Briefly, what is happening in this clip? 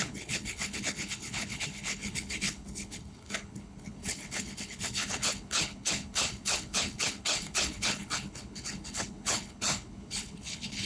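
Comb scratching across a flaky scalp and short coiled hair, scraping loose dandruff.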